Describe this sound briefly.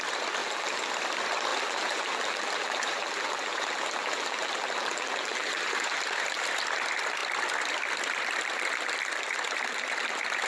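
A large audience applauding, a dense steady clapping that starts abruptly and holds without letting up.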